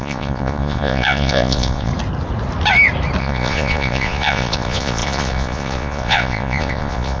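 Mute swans giving short calls, about four of them spaced a second or two apart, over a steady low background hiss.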